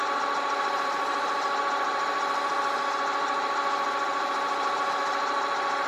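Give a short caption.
Grizzly G4003G gunsmith's lathe running under power with a steady whine of several pitches.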